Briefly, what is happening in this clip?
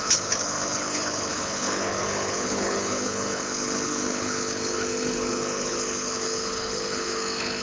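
Electric paste-grinding mill running steadily with a motor hum and whine.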